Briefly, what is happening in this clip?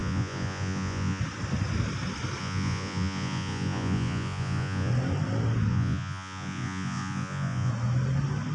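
City street traffic: vehicle engines running and passing over a steady wash of traffic noise.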